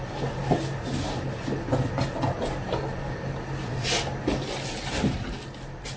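A large cardboard shipping box being handled and set down upright: irregular scrapes, knocks and rustles of cardboard, with a steady low hum underneath.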